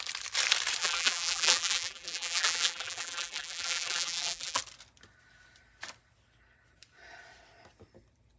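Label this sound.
plastic bag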